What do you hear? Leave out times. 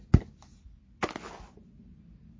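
Wooden hand carders working Jacob wool: irregular, repeated scratchy strokes as one wire-toothed carder is drawn across the other.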